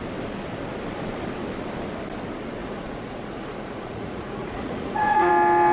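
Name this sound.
train horn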